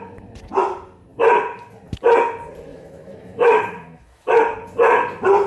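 Dogs barking repeatedly: about nine short barks at irregular intervals, some in quick pairs, with a sharp click about two seconds in.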